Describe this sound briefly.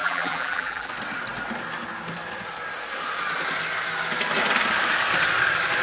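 HO-scale Mantua Tyco model locomotive running on the track.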